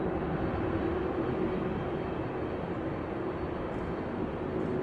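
Boeing 747-400F's four jet engines running at taxi power: a steady rumble with a held droning tone.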